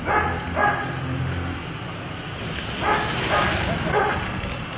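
A dog barking in two pairs of short barks: two quick barks near the start and two more about three seconds in.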